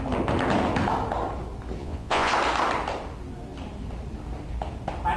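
Dancers' feet thudding and tapping on a hard hall floor as couples turn, under indistinct voices. A sudden loud burst of noise comes about two and a half seconds in and fades within a second.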